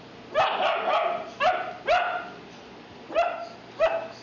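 Greater Swiss Mountain Dog puppy barking in play: six sharp barks, a quick run of four followed by two more, spaced out, near the end.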